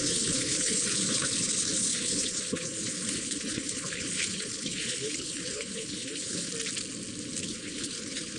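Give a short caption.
Pieces of striped bass sizzling as they fry in a nonstick pan on a propane camp stove, turned now and then with a wooden spatula. The sizzle is a steady hiss with small scattered crackles.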